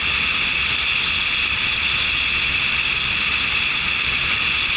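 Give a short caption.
Steady in-flight noise of a light aircraft picked up by a camera mounted on its wing: wind rushing past the camera mixed with engine and propeller noise, an even loud rush with a steady high-pitched hum over it.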